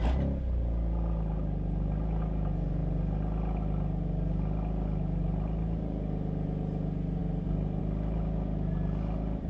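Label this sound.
car exhaust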